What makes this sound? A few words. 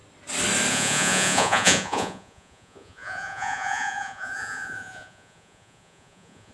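sewing machine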